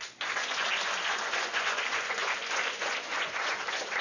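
A congregation applauding: a few scattered claps, then the whole crowd breaks into steady clapping about half a second in.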